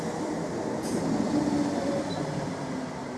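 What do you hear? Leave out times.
Class 321 electric multiple unit running past alongside the platform: a rumble of wheels on the track with a steady hum and occasional clicks.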